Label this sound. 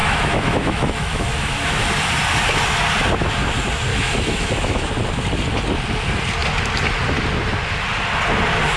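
wind noise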